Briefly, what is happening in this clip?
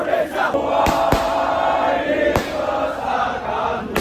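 Crowd of Indonesian football supporters chanting "Indonesia" together.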